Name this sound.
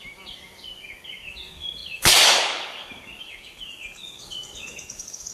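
percussion cap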